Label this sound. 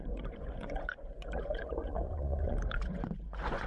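water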